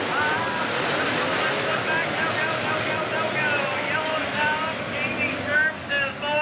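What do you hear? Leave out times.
A pack of dirt-track modified race cars with V8 engines running together, loud and continuous, many engines revving and falling back in overlapping pitches.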